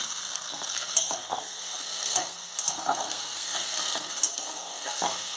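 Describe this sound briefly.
Sliced onions sizzling in hot mustard oil in a kadai, with a metal spatula scraping and knocking against the pan now and then as they are stirred.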